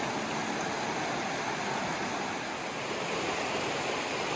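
Mountain creek rushing steadily over rocks, with an even, unbroken splash and hiss of flowing water.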